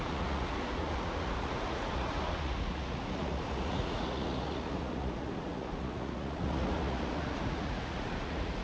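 Ocean surf breaking and washing up the sand in a steady wash, with wind rumbling on the microphone.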